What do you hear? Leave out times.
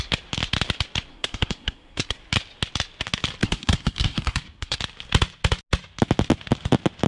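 Fireworks display: a dense, rapid barrage of bangs and pops from rising comets and aerial shell bursts.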